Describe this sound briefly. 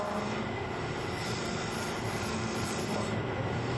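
Carbide-insert mini rougher cutting into a spinning kiln-dried maple goblet blank on a wood lathe, hogging out bulk material: a steady rushing cutting noise with the lathe's hum underneath.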